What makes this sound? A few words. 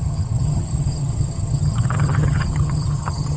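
footsteps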